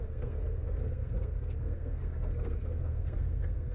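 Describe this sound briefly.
Toyota four-wheel drive running along a rough dirt track: a loud, steady low rumble of engine and tyres.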